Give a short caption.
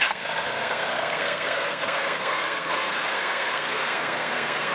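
Diesel pulling tractor's engine running flat out under load as it drags the weight sled, with a high whine held steady.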